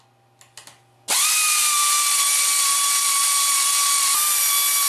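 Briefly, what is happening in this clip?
Power ratchet on a long extension running fasteners out: a short burst of steady motor whine that sags in pitch as it stops, a pause with a few light clicks.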